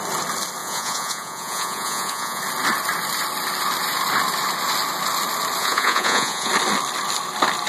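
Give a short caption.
Forestry mulching mower running steadily as its spinning drum grinds through buckthorn seedlings, with sharp cracks as woody stems are shredded.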